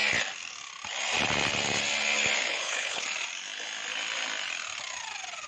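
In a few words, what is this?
power tool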